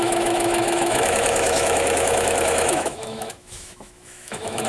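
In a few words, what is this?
sewing machine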